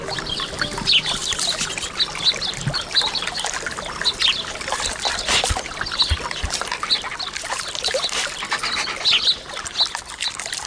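Water splashing and sloshing in a shallow creek as someone moves through it, with grass and brush scraping and rustling against the camera in many short scratchy bursts.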